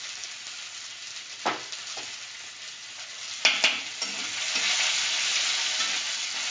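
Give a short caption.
Chopped onion sizzling as it fries in hot mustard oil in a metal kadai, with a metal spatula scraping and clicking against the pan as it is stirred.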